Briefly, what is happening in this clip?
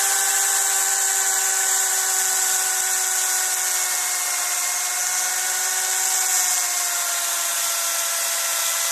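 An electric power tool's motor starts and runs without a break.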